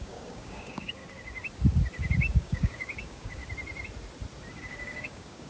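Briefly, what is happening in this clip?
Birds calling in the dark.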